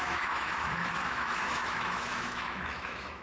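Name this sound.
applause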